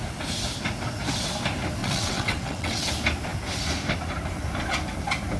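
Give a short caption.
Hunslet Austerity 0-6-0 saddle tank steam locomotive moving slowly.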